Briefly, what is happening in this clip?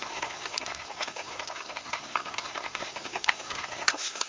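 Wood fire crackling and popping inside a clay kiln's firebox, a dense irregular crackle over a soft hiss.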